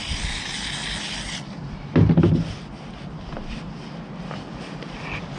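Aerosol spray can hissing steadily onto a brake caliper part held in a rag, cutting off sharply about one and a half seconds in. A sharp knock follows as the can is set down on the bench, then light rustling and clicks of the rag being handled.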